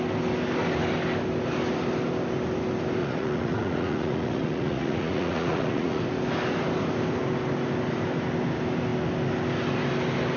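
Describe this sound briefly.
Double-stack intermodal container well cars of a freight train rolling past: a steady rumble and clatter of steel wheels on rail.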